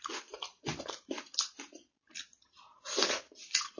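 A person chewing a mouthful of rice and curry, with wet mouth sounds in an irregular series of short bursts, a brief pause about halfway, and a louder cluster a little after three seconds in.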